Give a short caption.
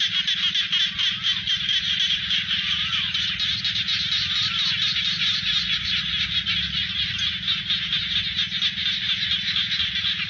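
Dense chorus of frogs calling, a continuous high pulsing trill.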